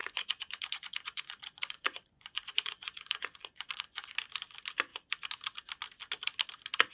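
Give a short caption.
Typing sound test of a Cherry MX Board 3.0S RGB mechanical keyboard: its keys clack in a fast, continuous stream, with a few brief pauses in the typing.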